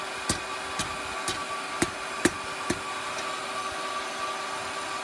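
Hand hammer striking steel on an anvil: seven blows about two a second, stopping about two and a half seconds in, over a steady hum.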